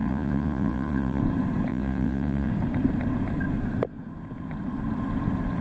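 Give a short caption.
Muffled rumble and rush of tide pool water heard through an underwater camera, with scattered clicks and knocks.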